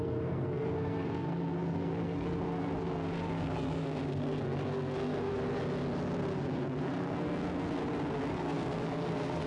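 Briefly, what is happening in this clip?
Several racing speedboats' engines running at full throttle together: a loud, steady blend of engine notes at different pitches that drift slowly up and down as the boats run the course.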